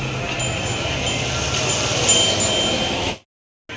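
Chime-like ringing tones, several high notes held over a background hiss, cut off suddenly a little over three seconds in.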